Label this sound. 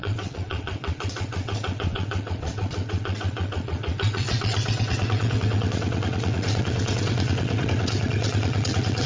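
tractor engine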